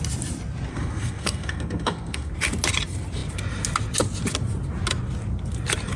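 Scattered light clicks and taps from a small screwdriver prying at the plastic electrical connector on a throttle body, working loose a connector whose release clip is broken.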